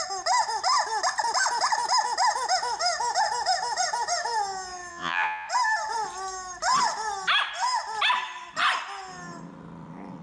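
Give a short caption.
Welsh corgi puppy barking and yipping in rapid runs of short, high-pitched calls, excited play-barking while it lunges at a toy, with two short breaks.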